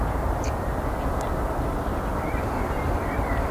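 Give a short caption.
Airbus A350-900's Rolls-Royce Trent XWB engines on final approach: a steady jet rumble and hiss. A few faint bird chirps sound over it.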